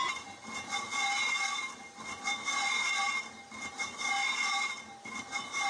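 Metal lathe turning a truck brake drum: the cutting tool screeches steadily against the spinning drum's rim, with several held shrill tones over a grinding hiss. The sound swells and fades about once a second.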